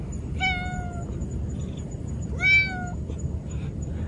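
A cat meowing twice, short meows about two seconds apart; the second is louder and rises then falls in pitch.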